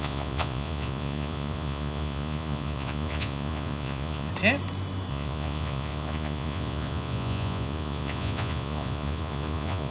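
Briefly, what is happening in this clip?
Roasted flaked almonds rustling and crunching lightly as they are picked from a plastic tub and pressed by hand onto the side of a cake. The rustling is densest in the first two-thirds and thins out later. A steady low hum runs underneath.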